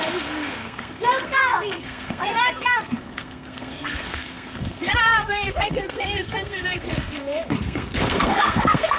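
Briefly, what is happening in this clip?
Children's high voices shouting and calling out over water splashing in a swimming pool.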